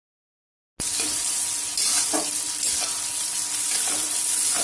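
Sliced onions sizzling in hot oil in a metal kadai. A metal spatula scrapes and knocks against the pan now and then as they are stirred. The sizzle cuts in suddenly about a second in.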